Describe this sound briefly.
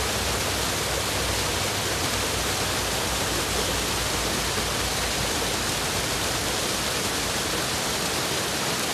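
Thin waterfall cascading down a rock face: a steady rushing hiss of falling water.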